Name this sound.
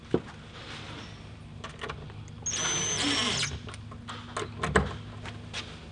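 cordless drill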